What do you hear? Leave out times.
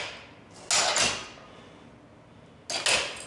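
Bench press on a Smith machine: the steel bar clanks sharply several times as it is unhooked and set up.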